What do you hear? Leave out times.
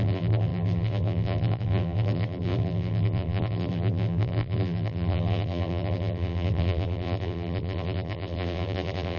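Hail pelting the roof and windshield of a Mitsubishi Lancer sedan, heard from inside the cabin as a dense, steady clatter of small impacts.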